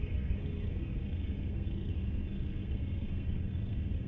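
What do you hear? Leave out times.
Low rumble of a passing freight train fading gradually as it moves off.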